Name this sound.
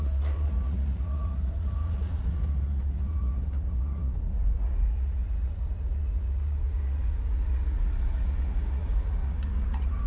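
backup alarm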